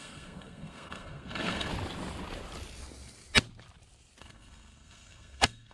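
Rustling through tall dry grass, then two shotgun shots about two seconds apart, fired at flushed game birds in flight.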